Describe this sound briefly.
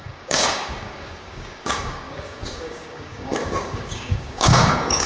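Badminton rally.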